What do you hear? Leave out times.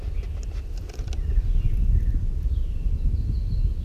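Gusty low rumble of wind buffeting the microphone on open water, with a small bird chirping again and again in the background.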